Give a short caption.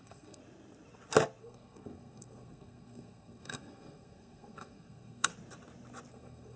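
Handling noises as a rewound field coil is fitted into the metal shell of a motorcycle alternator rotor.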